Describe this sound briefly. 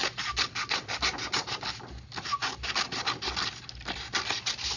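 Scissors cutting through construction paper.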